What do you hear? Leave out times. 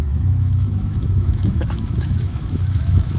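Small motor of a motorized stand-up board running with a steady low rumble.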